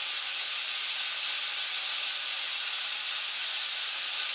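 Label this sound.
angle grinder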